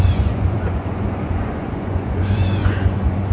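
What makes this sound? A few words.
animal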